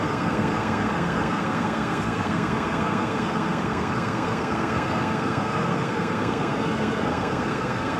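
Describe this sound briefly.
A steady mechanical drone with faint steady whining tones, unchanging throughout.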